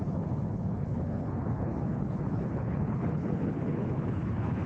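B-1B Lancer bomber's four afterburning turbofan engines at full takeoff thrust: a steady, deep jet rumble, with the hiss growing a little toward the end.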